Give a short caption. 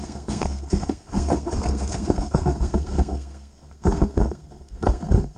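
Shrub leaves and twigs rustling and scraping against a GoPro camera as it is handled and pulled out of the bush, with a low rumble from the handling.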